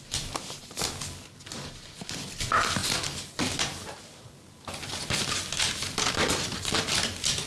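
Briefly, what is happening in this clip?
Hands handling trading cards and plastic card sleeves: a string of short rustles, slides and light taps.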